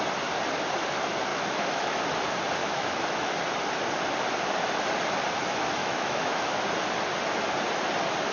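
Fast river rapids rushing over rocks, a steady, unbroken rush of water.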